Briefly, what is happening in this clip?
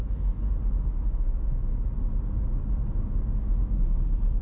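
Steady low rumble of a car driving along a highway, engine and road noise.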